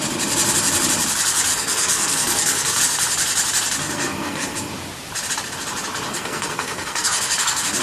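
Green felt-tip marker rubbing back and forth on colouring-book paper in quick strokes, in two longer spells, the second one stopping suddenly just before the end.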